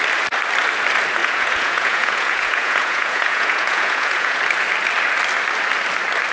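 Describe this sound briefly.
Sustained applause from a large audience, many hands clapping at a steady level.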